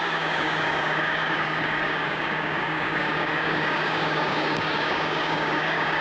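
Countertop blender motor running steadily, puréeing cooked split fava beans and peas into a thick green soup.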